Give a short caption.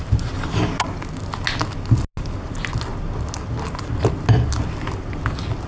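Spatula stirring and scraping flour into a wet jujube mixture in a glass bowl, becoming a thick, sticky cake batter: irregular soft scrapes, clicks against the glass and wet squelches.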